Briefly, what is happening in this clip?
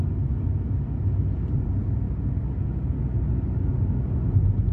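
A car driving on city streets.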